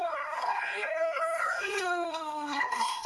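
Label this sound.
dog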